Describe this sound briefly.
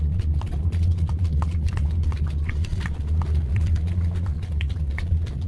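Airliner cabin noise on landing: a steady low rumble of the engines and rushing air.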